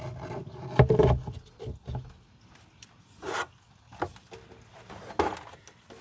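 Plastic funnel knocking and rubbing as it is worked down into an engine's oil filler neck. A few scattered knocks and scrapes come through, the loudest about a second in and again near the end, over a steady low hum.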